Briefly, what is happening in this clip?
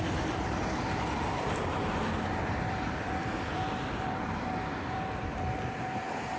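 EF210 electric freight locomotive moving through a rail yard: a steady high whine over the rumble of wheels on the track.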